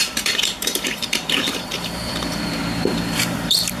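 A small die-cast metal toy dump truck clicking and tapping against a hard tabletop as it is picked up and handled, with a quick run of light clicks in the first two seconds and a few more later. A voice starts a short held sound right at the end.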